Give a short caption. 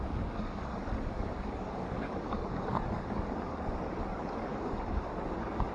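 Shallow stream running over rocks and gravel close to the microphone, a steady rush of water.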